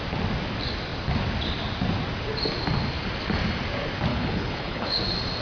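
Basketball being dribbled up an indoor court, with irregular low thuds and several short, high sneaker squeaks on the floor.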